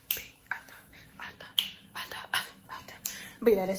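A string of soft, breathy sounds and short, sharp clicks from a person close to the microphone, ending in a brief voiced sound near the end.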